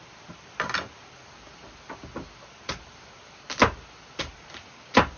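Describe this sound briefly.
Large knife chopping through pumpkin and knocking on a wooden cutting board.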